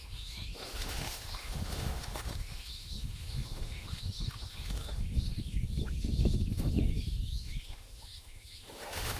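Water sloshing as a person wades through a shallow pond, with small birds chirping throughout. A louder splash of churned water comes near the end as he strides on.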